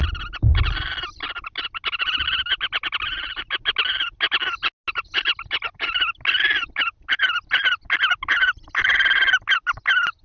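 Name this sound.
barn owl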